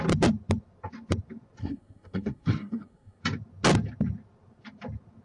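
Barn owl moving about on the roof of a wooden nest box: an irregular run of thumps and sharp scratches of its talons on the wood, with a few louder clusters.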